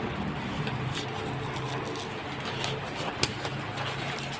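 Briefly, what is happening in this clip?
Low, repeated cooing of a pigeon.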